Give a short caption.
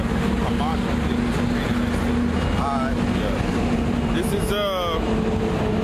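Street traffic: a steady engine hum from idling road vehicles, with low voices in the background.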